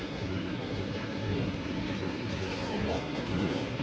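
Windshield washer fluid pouring in a steady stream from a jug into a 2020 Audi Q5's washer reservoir, a continuous splashing hiss.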